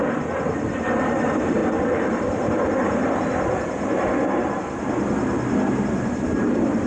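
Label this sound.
rumble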